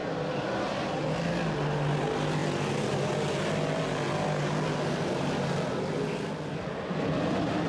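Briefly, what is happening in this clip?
A pack of 358 dirt modifieds racing, their 358-cubic-inch V8 engines running loud and continuous. The loudness dips and swells as the field goes around the track.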